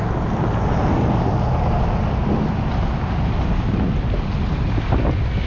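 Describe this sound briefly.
Car driving at low speed, its engine and tyre rumble overlaid by heavy wind buffeting on the microphone.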